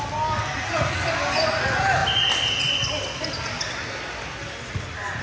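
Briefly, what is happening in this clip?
Basketball bouncing on a hardwood gym floor during a game, mixed with the voices of players and onlookers in a large gym.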